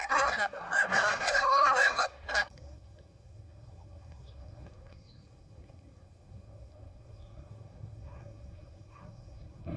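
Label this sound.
bird flock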